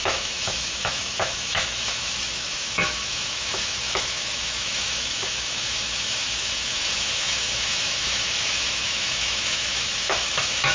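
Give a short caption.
Ground beef and ground turkey browning with onions in a hot skillet, a steady sizzle.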